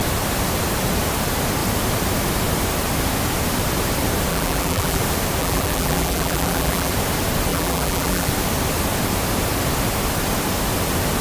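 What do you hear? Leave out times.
TV static: a steady, even hiss that never changes, strongest in the high end.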